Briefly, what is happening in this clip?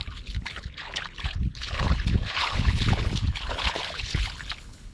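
Shallow water in a flooded rice field splashing and sloshing in irregular bursts as someone grabs through it by hand.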